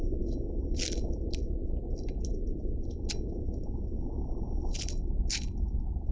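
Dry leaf litter crackling in short, irregular bursts as a water deer forages with its head down right by the camera, over a steady low hiss.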